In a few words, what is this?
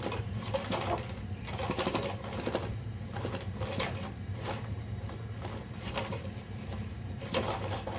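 cat toy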